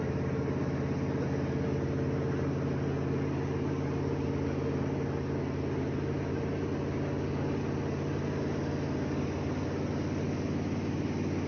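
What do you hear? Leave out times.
Jet boat engine running steadily at speed.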